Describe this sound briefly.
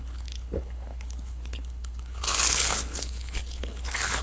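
Close-up eating sounds of a grilled broccoli cheese sandwich.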